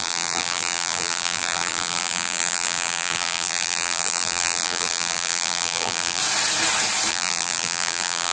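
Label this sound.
frying pan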